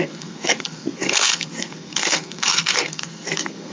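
Coloured pencil scratching across paper in a series of short, irregular shading strokes.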